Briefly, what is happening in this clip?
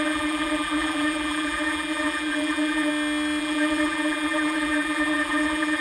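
Electric motor and propeller of a Hawk Sky RC plane, picked up by its onboard camera, whining at a steady pitch.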